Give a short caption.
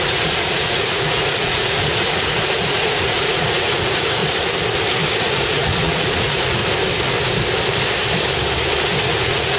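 Heavy rain pelting a moving car, heard from inside the cabin as a steady, dense rush mixed with tyre spray on the flooded road.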